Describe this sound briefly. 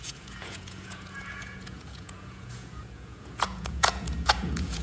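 Glitter slime being squeezed and stretched by hand, making sticky crackling clicks and pops.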